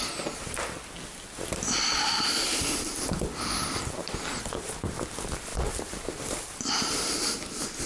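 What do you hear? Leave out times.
Hands working a rubber windscreen seal onto the glass of a classic Mini: intermittent rubbing and squeaking of rubber against glass, with a few sharp knocks.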